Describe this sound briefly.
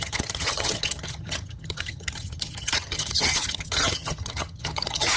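Trading card booster pack wrapper being torn open and crinkled by hand.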